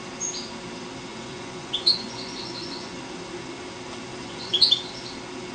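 Caged European goldfinch singing: three short, high twittering phrases a couple of seconds apart.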